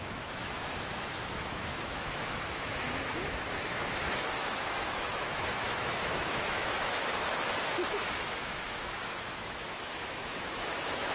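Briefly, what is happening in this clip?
Surf washing and breaking on a sandy shore, a steady hiss that swells as the waves come in, with wind rumbling on the microphone.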